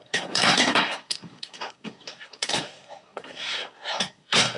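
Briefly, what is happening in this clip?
Fingerboard ridden with two fingers on a small ramp: irregular sharp clacks as the deck pops and lands, with short stretches of the small wheels rolling and scraping over the ramp in between.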